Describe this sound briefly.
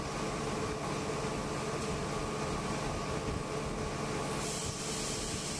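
Steady drone of running industrial air compressors, a constant hum with a whine above it.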